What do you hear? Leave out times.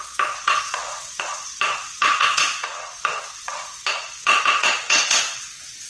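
Wooden spatula scraping and knocking against a metal wok as fried rice is stirred and tossed.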